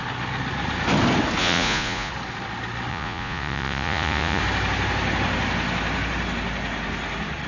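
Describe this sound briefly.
Ford truck engine running.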